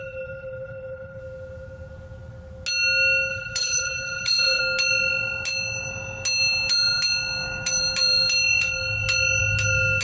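A length of square metal tubing hung on fishing line, ringing like a chime as it is tapped with pliers. A fading ring is followed, about two and a half seconds in, by a quick run of about fifteen strikes, each ringing over the last in several clear overlapping tones: a weird, chorusy sound.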